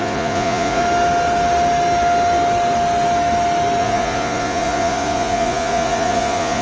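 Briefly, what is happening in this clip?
Shark upright vacuum cleaner running steadily on carpet, a constant motor whine over the rush of suction air.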